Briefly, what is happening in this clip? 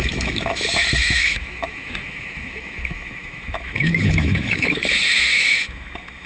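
Underwater sound of a diver breathing through a regulator.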